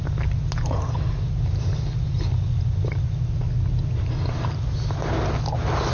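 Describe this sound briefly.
Close-up chewing and mouth sounds of a man eating toast.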